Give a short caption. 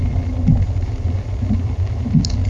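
Low steady rumble of a car driving on a wet street, picked up inside the cabin, with scattered light ticks at irregular intervals.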